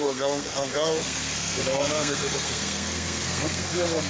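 A motor vehicle's engine running nearby, a low steady hum that comes in about a second in and grows louder through the second half, under a man's speech.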